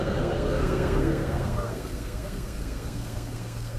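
Night-time street ambience: a low rumble with faint background voices, giving way about halfway through to a steady low hum as the street noise drops away.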